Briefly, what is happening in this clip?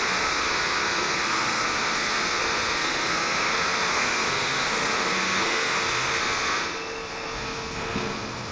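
Automatic gluing machine running with a steady mechanical hum and a faint steady tone.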